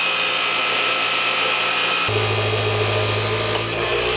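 DeWalt abrasive metal chop saw cutting through steel tubing: a loud, steady grinding whine from the abrasive wheel biting into the metal. A deeper hum joins abruptly about two seconds in.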